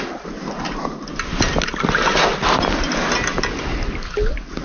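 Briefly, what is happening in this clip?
Irregular splashing and sloshing of water as a small hooked steelhead, a 'skipper', thrashes at the surface while being played in on a spinning rod.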